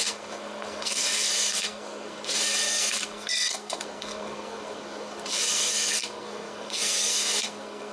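Cordless drill drilling holes through thin, about 1/16-inch aluminum sheet backed by a wood block: six short bursts of the motor's whine, each rising quickly as the trigger is pulled. A brief clatter of small clicks falls about three and a half seconds in.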